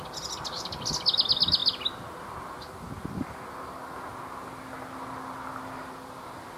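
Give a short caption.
Birds chirping outdoors.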